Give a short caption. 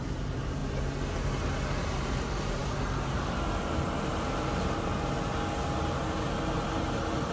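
Combine harvester running under load while it cuts and threshes a pea crop: a steady mechanical hum with several constant whining tones from the engine and threshing drives, holding even throughout.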